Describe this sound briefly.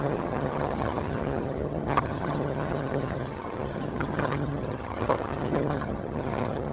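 Mountain bike riding fast down a dirt forest trail: wind rushing over the camera microphone and tyres rolling over dirt, with scattered knocks and rattles from the bike over bumps.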